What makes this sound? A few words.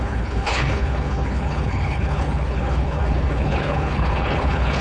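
engine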